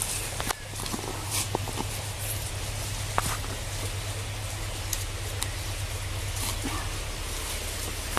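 A small hand digging tool working into soil and leaf litter, giving a few scattered short scrapes and knocks.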